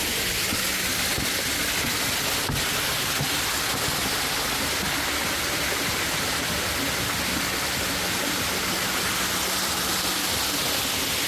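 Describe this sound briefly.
Torrent water rushing steadily, an even hiss that swells and eases.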